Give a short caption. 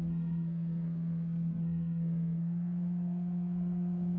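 Jet boat's engine running steadily at speed, with water rushing along the hull.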